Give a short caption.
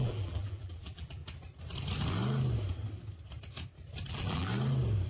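Classic vehicles cruising past with a low engine rumble.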